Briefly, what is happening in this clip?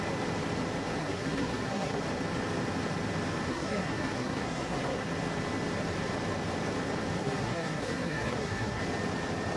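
Helicopter engine and rotor noise heard from inside the cabin: a loud, steady drone with a constant high whine over it.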